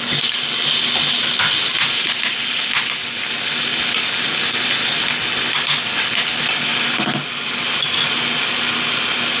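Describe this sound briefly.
Potato and carrot sticks sizzling in butter in a nonstick frying pan, with a steady frying hiss and a plastic spoon stirring, clicking and scraping against the pan many times.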